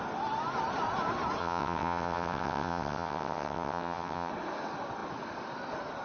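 Prototype electric go-kart driving on a track, heard from on board: a steady rushing rumble with a faint motor whine that wavers early on and then slowly drops in pitch.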